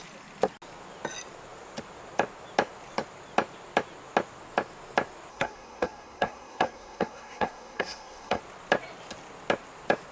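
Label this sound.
cleaver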